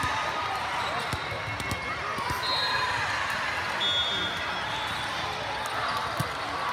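Busy indoor volleyball hall: many voices chattering, with volleyballs being hit and bouncing on the courts. A couple of short high whistle tones, and a sharp ball strike about six seconds in.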